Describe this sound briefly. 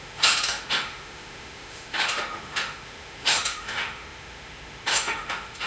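Ratchet wrench clicking in quick runs of short strokes as bolts are turned on a steel dumbbell rack frame.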